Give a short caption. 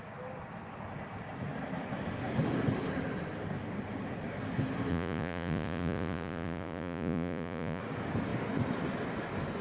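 Ganz-MÁVAG BVmot diesel multiple unit arriving at the platform.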